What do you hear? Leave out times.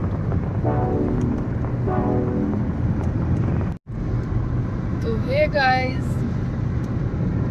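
Steady low rumble of a moving car's road and engine noise heard inside the cabin, with short stretches of a voice over it.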